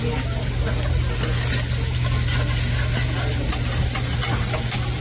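Food-stall background with a steady low hum and, from about two-thirds of the way through, a run of sharp clicks and clacks.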